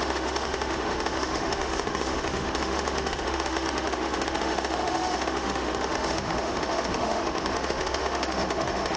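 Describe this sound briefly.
Motocross bike's single-cylinder engine idling steadily, close to the microphone, with no change in revs.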